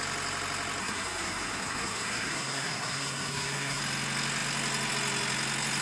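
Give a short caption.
JCB 3CX backhoe loader's four-cylinder diesel engine idling steadily.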